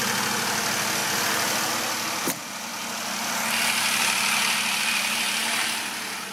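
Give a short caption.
FG Wilson XD27 diesel generator set running steadily at constant speed with its canopy doors open.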